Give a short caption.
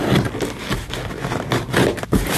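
Knife blade slicing through the packing tape on a cardboard shipping box.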